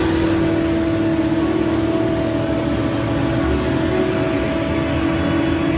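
Self-propelled forage harvester chopping standing corn for silage, with the trucks beside it running: a steady machinery drone with a held, even whine.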